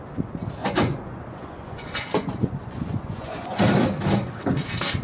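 Knocks and scrapes of a fibreglass catamaran hull section being handled: a sharp knock about half a second in, a few lighter knocks, then louder scraping and rubbing near the end.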